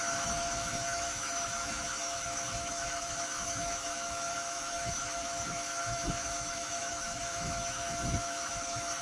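Small electric cooling fan whirring steadily, with a thin, constant high whine over a light hiss.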